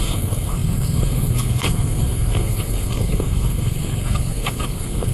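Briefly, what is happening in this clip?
Close-up eating sounds: wet chewing and mouth smacks on a mouthful of rice and smoked pork, mixed with soft clicks from fingers working rice on the plate.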